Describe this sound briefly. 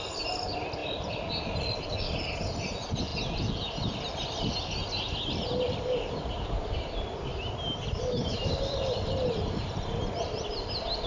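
Dense spring chorus of many songbirds chirping and trilling together.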